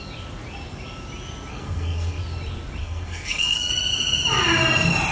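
Birds calling: a quick series of short, high, rising chirps, about three a second, then a loud high call held for about two seconds that falls away in pitch as it ends.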